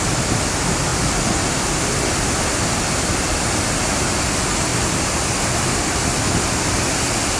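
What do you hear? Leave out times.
Gundichaghagi waterfall on the Musala river pouring down in full flow: a loud, steady, unbroken rush of falling water.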